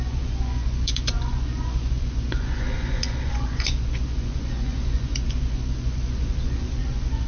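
Fingernails picking at and peeling the label sticker off an M.2 NVMe SSD, making a few faint clicks and scratches, the sharpest about three and a half seconds in, over a steady low hum.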